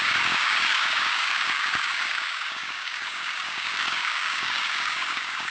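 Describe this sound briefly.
Steady hiss of splashing water from pool bubbler jets falling onto the water surface.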